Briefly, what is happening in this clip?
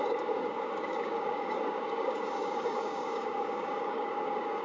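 Steady underwater drone of the plant's running intake pumps, with a fixed hum heard through the water.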